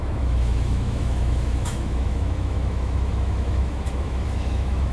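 Neoplan Centroliner double-decker bus engine running with a steady low drone, with a short sharp click about two seconds in.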